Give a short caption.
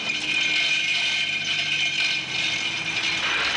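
Tower crane machinery running with a steady whine as it hoists a personnel cage.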